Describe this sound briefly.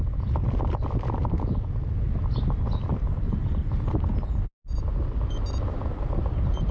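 Wind buffeting the bar-mounted GoPro's microphone while cycling, with steady road rumble and small rattling clicks from the bike.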